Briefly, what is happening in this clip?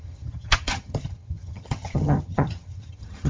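Oracle cards being shuffled by hand.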